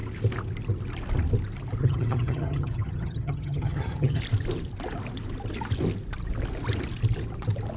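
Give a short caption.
Paddle strokes splashing and water rushing along the hull of a one-person outrigger canoe under way, over a low rumble of wind and water on the microphone.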